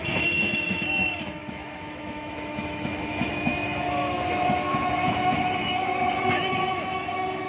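EMU local train passing close by, its wheels clicking over the rail joints, with several steady tones held above the running noise.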